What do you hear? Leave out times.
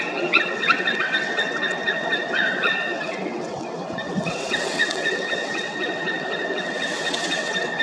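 Eagle calling from a perch beside its nest.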